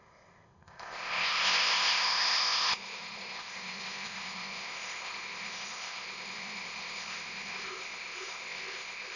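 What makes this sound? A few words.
rotary tool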